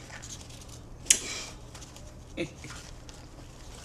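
A person's breath and mouth noises while holding extremely sour candy in the mouth: a sharp, short hiss about a second in, and a brief low grunt that falls in pitch past the halfway mark.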